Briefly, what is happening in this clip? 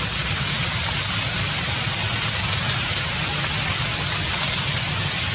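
Steady, even hiss of water, like rain or a rushing stream.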